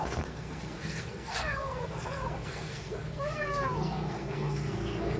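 Kittens meowing about four times in short calls that rise and fall in pitch, with a few faint clicks near the start.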